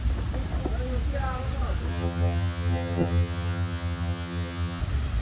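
Outdoor background: a steady low rumble with faint distant voices, and a single sharp click about two and a half seconds in.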